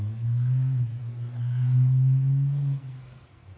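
A man's low, closed-mouth thinking hum, "hmmm", held for about three and a half seconds with a slight waver in pitch.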